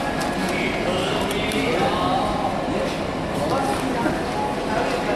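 Indistinct chatter of people inside a shop, with a few light clicks.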